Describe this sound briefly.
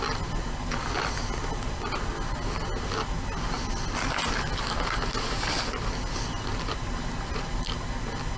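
A person crunching and chewing Lay's Limón potato chips in short, faint crackles.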